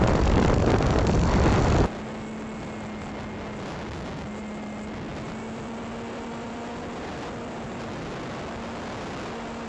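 RC plane's motor and rushing wind on the onboard phone's microphone, loud at first. About two seconds in it cuts off abruptly and gives way to a much quieter steady hum with a faint whine.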